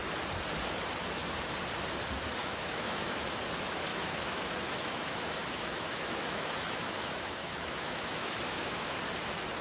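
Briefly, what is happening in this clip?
Heavy rain pouring steadily in a thunderstorm, a dense even hiss.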